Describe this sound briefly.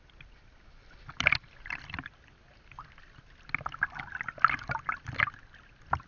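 Sea water splashing and sloshing around a camera bobbing at the surface of the waves as the holder swims.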